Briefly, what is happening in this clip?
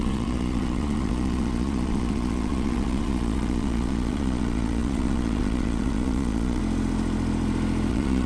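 John Deere X595 garden tractor's engine running steadily.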